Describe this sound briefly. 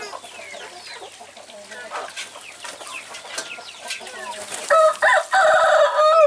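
Ayam kampung (Indonesian native village chickens).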